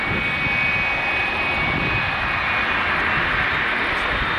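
Boeing 777-300 jet engines running steadily on the runway: a continuous rumble with a high, steady whine that fades about halfway through.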